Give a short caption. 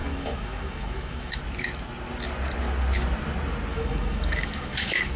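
Small scattered clicks and taps of a precision screwdriver and tiny screws being fitted into a DJI Mini 2 drone's plastic body.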